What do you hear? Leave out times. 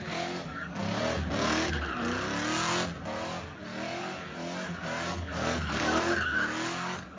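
A car driven hard with its engine at high revs and tyres squealing, as in drifting.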